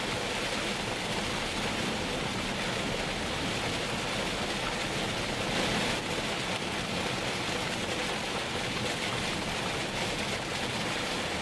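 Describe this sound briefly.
Heavy rain on a moving car, heard from inside the cabin: a steady hiss of rain on the windshield and body mixed with wet-road tyre noise.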